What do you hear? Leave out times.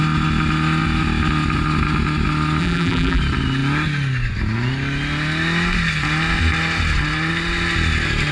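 Burnout car's engine held at steady high revs while its rear tyres spin.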